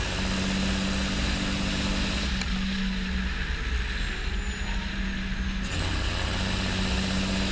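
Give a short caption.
Small motor running steadily with a hum and a hiss, driving a model tractor's miniature water pump.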